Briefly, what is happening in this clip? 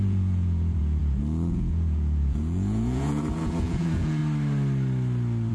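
Hyundai Genesis Coupe 2.0T's turbocharged four-cylinder engine, breathing through a high-flow air filter, revved again and again while parked, heard at the tailpipe. Each rev climbs and falls back toward idle, in clusters.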